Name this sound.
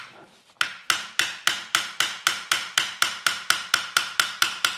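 hammer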